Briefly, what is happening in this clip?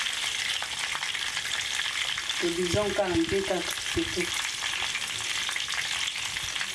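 Food frying in hot oil in a pan: a steady, continuous sizzle.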